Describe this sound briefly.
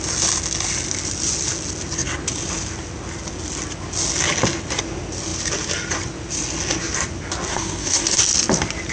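Iceberg slime being squished and pulled by hand in a plastic bowl: faint crackling and crinkling as its stiffened crust breaks up.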